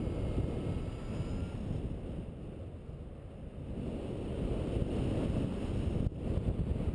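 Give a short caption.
Airflow rushing over the microphone of a paraglider in flight, surging and easing.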